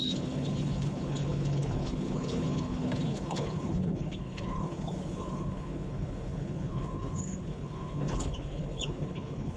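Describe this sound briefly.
Tractor engine running steadily, with scattered clicks and knocks.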